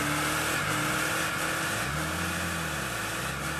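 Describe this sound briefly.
Diesel car engines revving hard in short rising-and-falling bursts.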